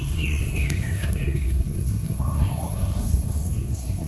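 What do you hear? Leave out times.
Outdoor ambience.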